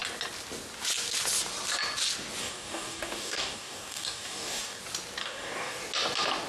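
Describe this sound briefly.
Steel brackets and clamps on the lift arms of a riding-mower lift being adjusted by hand: irregular metallic clicks, clanks and rattles, in several clusters.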